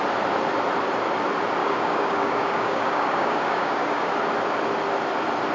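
Model 5T outdoor warning siren sounding steadily during a test, heard as a dense, even tone with no rise or fall.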